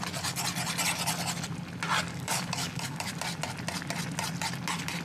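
A spoon stirring gravy and meatballs in a GreenLife ceramic nonstick skillet, with repeated short clicks and scrapes against the pan as browning seasoning is worked into the sauce.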